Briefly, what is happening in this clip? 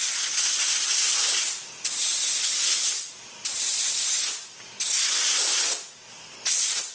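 A pressurized nozzle hissing in bursts: a few long blasts.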